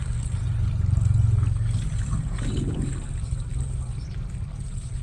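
Water pouring from the open end of a plastic pipe and splashing over hands and the wet concrete as something is washed in the stream, with a brief louder splash near the middle. A steady low rumble and a steady high hiss run underneath.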